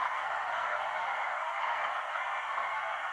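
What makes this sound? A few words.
noise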